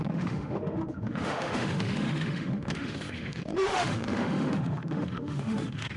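Swimming-pool water churning against a submerged camera's microphone: a loud, muffled underwater rumble with bubbles and splashes as a swimmer moves past.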